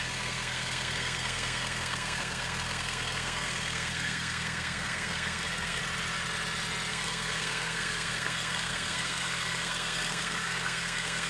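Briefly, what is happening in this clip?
Nissan FJ20ET 2.0-litre turbocharged DOHC four-cylinder engine idling steadily.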